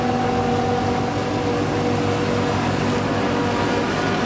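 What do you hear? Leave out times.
New Holland FX48 self-propelled forage harvester chopping maize, its diesel engine and cutterhead running steadily under load with a constant whine, together with the John Deere 6910 tractor running alongside with the trailer.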